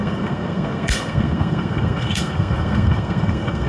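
Two sharp clicks of the metal M226 Titan sound pistol being handled, the first about a second in and the louder, the second over a second later, over a steady low hum.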